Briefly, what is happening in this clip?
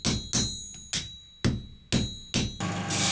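Knife-making workshop tool sounds in quick succession. A drill press bores through a knife handle. After a near-quiet stretch come about nine sharp, ringing hammer blows on metal.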